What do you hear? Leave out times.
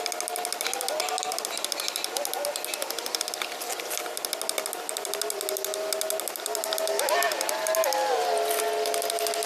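Wooden stakes being sharpened to points with a blade.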